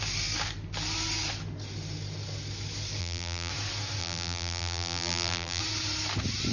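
National EZ6101 cordless drill running free with no load, its motor and gearbox whirring steadily, with a couple of clicks early and a brief slow-down about six and a half seconds in. An intermittent low hum ('ù ù') comes through, which the seller puts down to dry motor bushings that a few drops of oil at each end of the motor will quiet.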